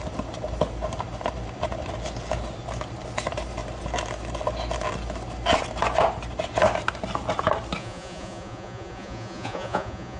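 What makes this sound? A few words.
power drill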